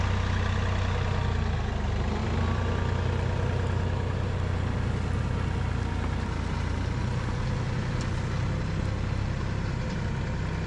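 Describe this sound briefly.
Compact tractor engine running steadily while it pulls a middle buster plow through a potato row, lifting the soil.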